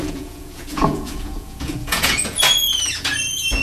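A person getting up and leaving the room: a sharp knock at the start and another about a second in, then a run of short, high, falling squeaks from a door being opened.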